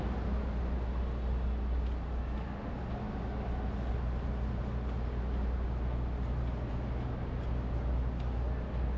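Steady city street noise: a continuous low rumble of traffic and idling cars under a general urban hum.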